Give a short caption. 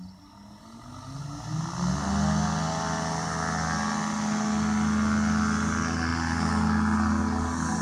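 Challenger ultralight aircraft's engine running steadily at low power.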